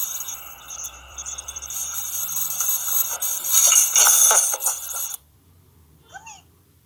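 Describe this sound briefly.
A cat meowing.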